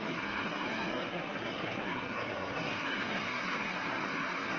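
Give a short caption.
Jet engines of a taxiing Boeing 737-800, its CFM56-7B turbofans running at taxi power. They make a steady, even rushing hum that holds unchanged throughout.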